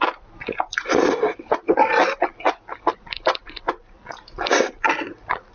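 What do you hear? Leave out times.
Close-miked eating: a person slurping up enoki mushroom strands and chewing them, with quick mouth clicks throughout and several longer slurps.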